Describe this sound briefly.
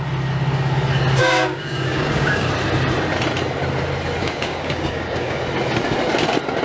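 Diesel MBTA commuter train approaching and passing: a low engine drone grows louder under a steady high ringing.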